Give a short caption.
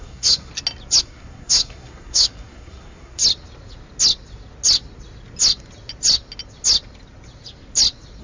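Eurasian tree sparrows chirping.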